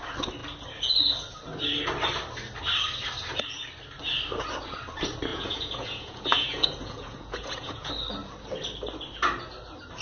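Caged Gouldian finches moving about, with wing flutters, rustling and scattered clicks, and short high calls every second or so.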